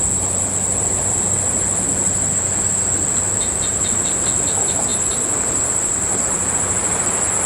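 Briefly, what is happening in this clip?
Insects trilling in a continuous, steady, high-pitched chorus.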